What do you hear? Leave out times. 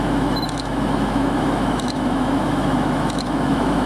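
Class 222 Meridian diesel multiple unit standing at the platform, its underfloor Cummins diesel engines idling with a steady low drone.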